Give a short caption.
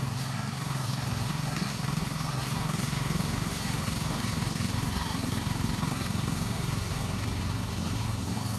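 Wheel Horse garden tractor's engine running steadily under load while it pulls a single-furrow plough through soil.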